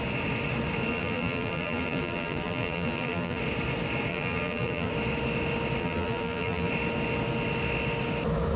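A 9-inch bench disc sander's motor running steadily, with a constant hum and whine, as the end of a small wooden pen blank is sanded flat against the spinning abrasive disc. Near the end the sound cuts to a different steady motor hum with more low rumble.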